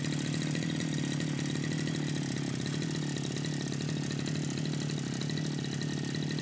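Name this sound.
brush cutter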